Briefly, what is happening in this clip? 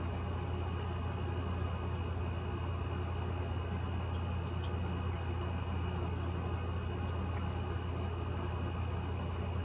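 Steady low hum with a faint high whine above it, unchanging throughout, like background room machinery or electrical noise.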